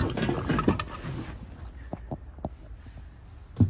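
Items being handled and rummaged out of a box: about a second and a half of rustling and clatter, then a few light clicks and a single knock near the end.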